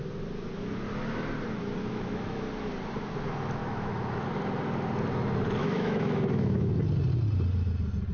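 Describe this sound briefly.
Mercedes-Benz S400d's 3.0-litre inline-six diesel accelerating, its note made louder and more rumbling by a retrofitted active sound module working through an exhaust actuator.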